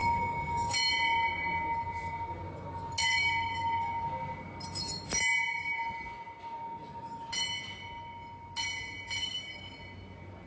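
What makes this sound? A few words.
temple bell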